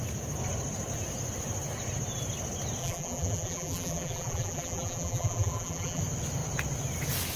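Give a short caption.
Steady high-pitched trilling of insects in a field crop.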